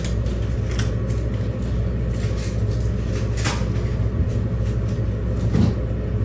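Tarot cards being shuffled and handled: scattered light clicks and snaps, with a sharper one about three and a half seconds in and another about five and a half seconds in, over a steady low hum.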